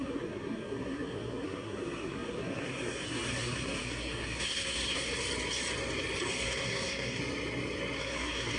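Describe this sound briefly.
Kobelco SK200-8 hydraulic excavator's diesel engine running steadily under load as it digs and swings.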